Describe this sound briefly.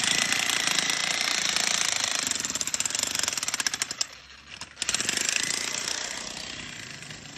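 A jackhammer-type breaker hammering on a construction site.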